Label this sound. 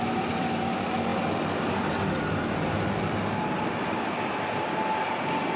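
truck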